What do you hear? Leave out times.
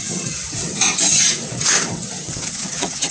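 Steel spatula scraping and knocking on an iron tawa as an oiled paratha is pressed down and flipped, in a string of irregular strokes, over faint sizzling of the oil.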